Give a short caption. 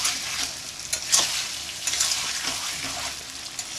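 Mutton and liver pieces frying in oil in a metal kadhai, sizzling steadily while a spatula stirs and scrapes them around the pan. The sizzle swells and fades in waves as the spatula turns the meat, with scattered clicks of the spatula against the metal.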